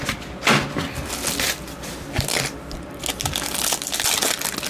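Plastic wrapping of a trading-card pack crinkling and tearing as it is handled and opened by hand, in irregular crackles with one sharp, louder crackle under a second in.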